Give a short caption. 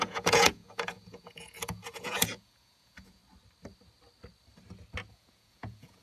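Handling of a wooden chicken-coop door and its metal latch and hinges.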